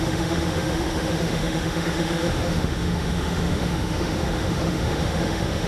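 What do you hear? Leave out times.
Radio-controlled model aircraft's motor and propeller running at a steady pitch, heard from on board.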